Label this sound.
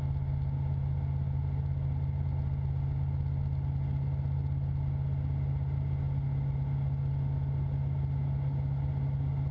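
aircraft engine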